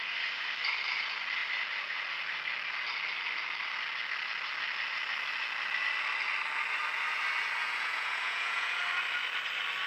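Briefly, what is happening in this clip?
TT-scale Tillig model of a class 740 diesel locomotive hauling coal hopper wagons around the track.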